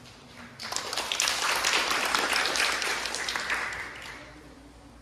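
Small audience clapping for about three seconds, starting about a second in and fading away: applause greeting a performer who has just bowed.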